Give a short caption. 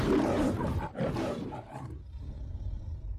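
Lion roaring in the Metro-Goldwyn-Mayer studio logo.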